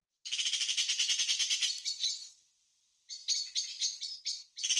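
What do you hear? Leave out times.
Magpie chattering.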